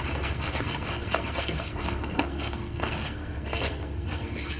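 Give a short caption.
Irregular small clicks and metallic clinks from hands and a tool working at the oil filter housing on top of a BMW 320d diesel engine, over a low steady hum.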